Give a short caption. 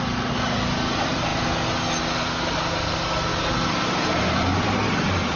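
Small gasoline engine of a hydraulic rescue tool's power unit (Jaws of Life) running steadily.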